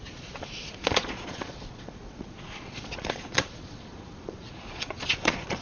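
Tarot cards being handled: scattered short card snaps and rustles, the sharpest a little over a second in, about three and a half seconds in, and twice near the end.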